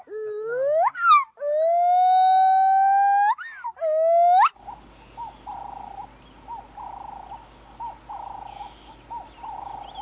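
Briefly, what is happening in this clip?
A run of animal calls.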